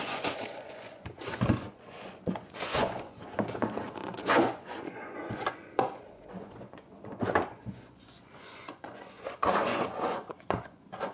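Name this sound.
shrink wrap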